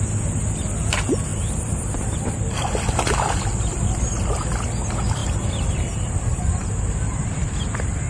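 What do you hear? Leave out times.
Outdoor rural ambience: a steady high-pitched drone over a low rumble.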